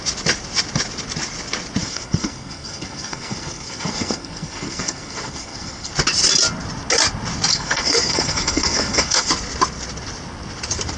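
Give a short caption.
Rustling and crinkling of a stuff sack and packed gear as it is stuffed and pressed down by hand, with scattered crackles throughout.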